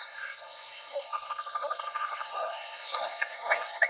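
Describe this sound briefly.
Wild chorus of insects and small animals: a steady high buzz, with short repeated trills and quick rising chirps.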